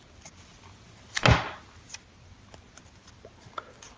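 A single sharp knock about one and a half seconds in, with a few faint clicks of handling around it.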